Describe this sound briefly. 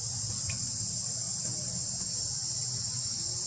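Steady high-pitched insect chorus.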